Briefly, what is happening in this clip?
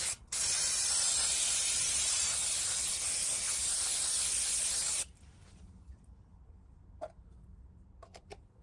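Aerosol can of brake cleaner spraying onto a drum brake assembly: a loud, even hiss in several bursts with short breaks between them.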